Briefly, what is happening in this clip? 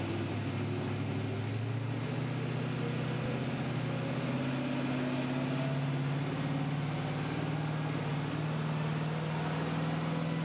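Twin-turbo 363 cubic inch Ford Windsor V8 in an XP Falcon coupe running under load on a chassis dyno.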